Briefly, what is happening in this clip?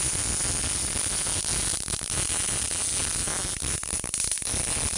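MIG welding arc, CO2-shielded with 0.8 mm wire, from a Multipro MIG-MAG 250NF G-KR welder, its torch carried along the seam by a motorised welding carriage.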